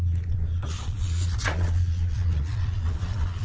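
Paper rustling as the pages of a picture book are handled and turned, with a short rustle about one and a half seconds in. A low steady hum runs underneath.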